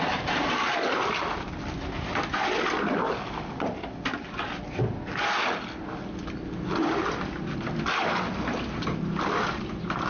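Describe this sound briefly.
A steel shovel scraping over a concrete floor and scooping wet cement mix into a bucket, in repeated irregular strokes with wet slapping.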